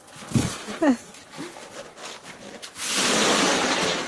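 Snow shovels scooping and scraping through snow, with a low thump about half a second in and a louder scrape of about a second near the end.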